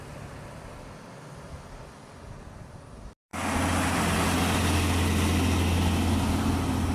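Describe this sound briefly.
Road traffic passing close by: a heavy truck's engine rumbles steadily as it approaches with a minivan and motorcycles.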